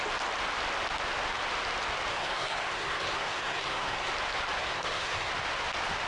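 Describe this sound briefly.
Steady rain hissing, with individual raindrops tapping on the camera's weatherproof housing.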